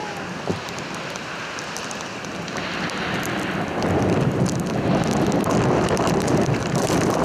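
Snowstorm wind gusting, a steady rushing that grows stronger about halfway through, with scattered light ticks.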